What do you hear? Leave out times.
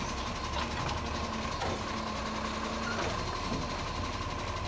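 Side-loader garbage truck running while its automated arm lifts a wheelie bin, tips it into the body and lowers it again, with a steady whine over the engine and a few sharp knocks.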